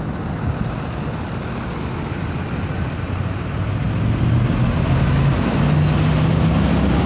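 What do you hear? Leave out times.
Road traffic: a steady wash of passing cars' engine and tyre noise.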